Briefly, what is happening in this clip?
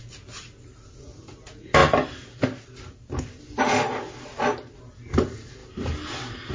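Razor scraping steadily through lathered stubble on the scalp during a head shave.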